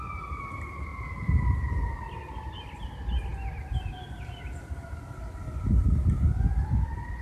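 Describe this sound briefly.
Distant emergency-vehicle siren in a slow wail.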